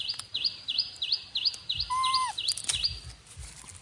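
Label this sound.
bird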